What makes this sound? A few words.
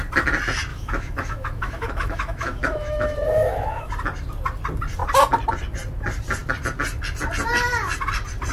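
chicken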